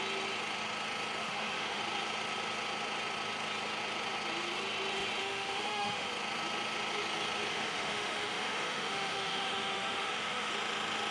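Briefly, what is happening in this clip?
A steady engine hum, even in level throughout.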